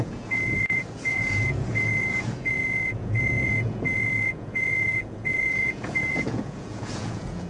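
In-cab reverse warning beeper of a Toyota FJ Cruiser sounding nine steady, high-pitched beeps at an even pace, about three every two seconds, while the truck creeps backward during a turn; the last beep is cut short as it stops. The low hum of the idling engine runs underneath.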